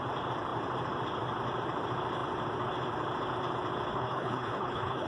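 DAF XF 105.460 truck's PACCAR MX six-cylinder diesel engine idling steadily.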